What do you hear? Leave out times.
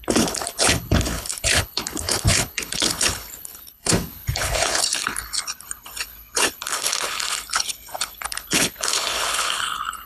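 A large mixed slime with small beads in it being squished, stretched and pressed by hand. It makes sharp wet pops and clicks.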